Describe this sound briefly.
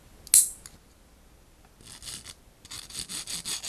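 Nail file rasping in quick, even strokes across a clear plastic half-tip nail extension, in several spells with short pauses between them.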